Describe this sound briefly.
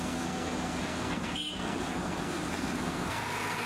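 Volvo EC480DL hydraulic excavator working: its diesel engine running steadily under load with hydraulic strain.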